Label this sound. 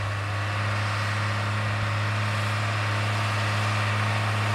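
tractor engine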